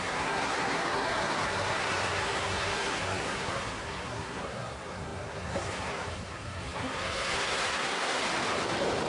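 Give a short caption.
Small waves washing onto a sandy beach.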